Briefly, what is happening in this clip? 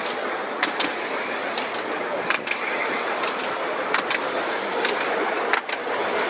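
Narrow-gauge electric tram running along its track: a steady rolling rumble of the wheels on the rails, with sharp clicks and knocks at irregular intervals.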